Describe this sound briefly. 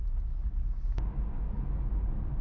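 Inside a moving car: a steady low rumble of engine and tyres on the road.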